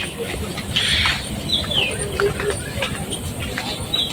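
Birds giving a few short chirps, each falling in pitch, over a low background rumble.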